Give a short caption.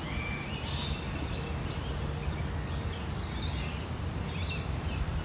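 Australian native birds calling from the surrounding trees, many short scattered calls, over a steady low rumble.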